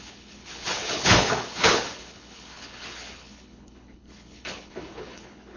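Plastic trash bag being handled: rustling and flapping, with two loud swishes about one and a half seconds in, then a few faint rustles.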